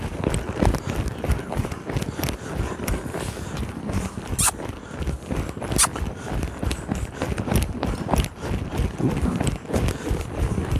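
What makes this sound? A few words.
horse hooves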